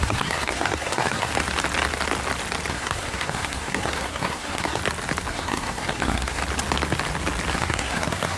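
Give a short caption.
Steady rain falling, many small drop impacts in a continuous hiss, with a few sharper ticks.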